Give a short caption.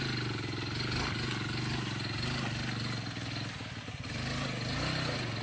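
Small underbone motorcycle engine running under load as the bike is ridden slowly through deep mud, its revs rising and falling unevenly.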